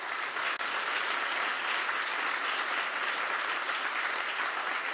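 Audience applauding steadily, dense even clapping.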